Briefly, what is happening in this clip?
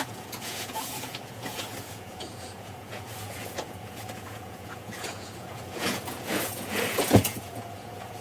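Plastic and fabric rustling with soft knocks and thuds as a mattress and bedding are handled: a vinyl bath mat and shower curtain are laid on the bed base, the mattress is lowered onto them and the duvet is pulled straight.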